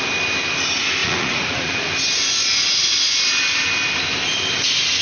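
Loud, steady machinery noise of a railway carriage workshop: a constant rushing hiss with a thin high whine running through it. Brighter surges of hiss come about two seconds in and again near the end.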